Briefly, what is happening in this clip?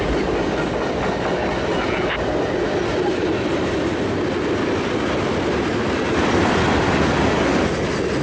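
A long mixed freight train's cars rolling past close by.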